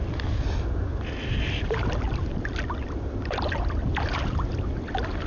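Water splashing and sloshing as someone wades through a river, with a few sharper splashes about one and a half seconds in and again a little past the middle, over a steady low rumble of flowing water and wind.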